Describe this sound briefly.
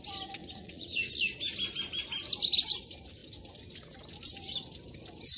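Small songbirds chirping and twittering.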